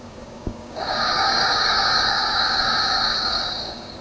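One slow, steady exhale through the nose, a hissing breath that starts about a second in and lasts about three seconds: the exhale phase of box breathing (sama vritti pranayama).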